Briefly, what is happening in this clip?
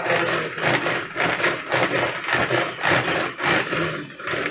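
Pull-cord manual vegetable chopper being pulled over and over.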